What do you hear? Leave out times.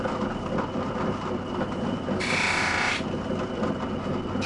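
Knives being fine-polished on a cloth buffing wheel of a polishing stand.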